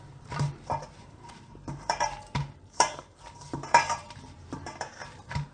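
Hands kneading maida dough in a stainless-steel bowl: irregular knocks and scrapes of the dough and hands against the steel, roughly once a second, several leaving the bowl ringing briefly.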